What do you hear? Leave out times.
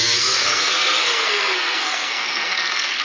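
Angle grinder cutting a metal strip clamped in a vise.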